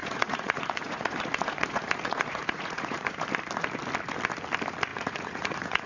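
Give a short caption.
A crowd applauding, many hands clapping steadily throughout.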